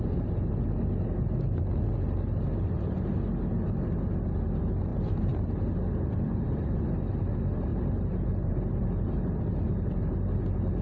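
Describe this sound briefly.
Steady road and engine noise of a car driving along the highway.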